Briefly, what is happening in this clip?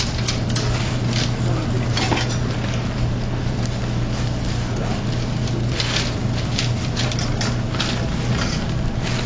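Waffle-making at a stall: a steady low machine hum under repeated clinks and clatter of metal tongs and utensils on trays and wire racks, with sizzling from the waffle iron.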